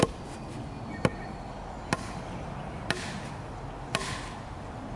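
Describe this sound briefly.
A wooden log batoned against the spine of a Ka-Bar Becker BK2 knife, driving its thick carbon-steel blade into the side of a tree stump.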